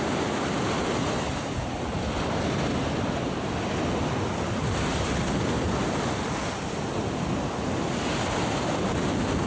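Surf washing onto the shore, swelling louder about every four seconds, with wind buffeting the microphone.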